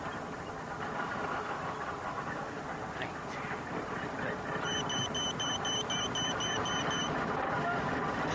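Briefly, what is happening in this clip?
Van engine running as it drives, with several louder surges of engine and road noise. In the loudest of these the engine pitch rises and falls.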